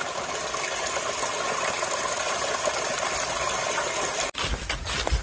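A small trickle of water running over rocks and roots into a shallow pool, a faint, steady splashing. About four and a half seconds in it gives way to footsteps in dry leaf litter.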